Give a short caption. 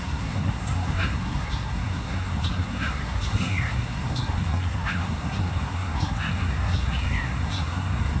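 Small birds calling: repeated short chirps and quick falling whistles scattered throughout, over a steady low rumble.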